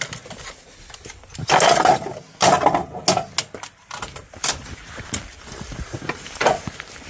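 Metal clanks and knocks as an artillery crew handles a shell at a towed howitzer's loading tray and breech: a loud clatter about two seconds in, another about a second later, and a sharp knock near the end.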